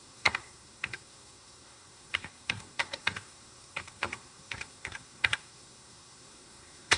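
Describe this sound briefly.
Computer keyboard keys being typed in short, irregular taps as a Wi-Fi password is entered.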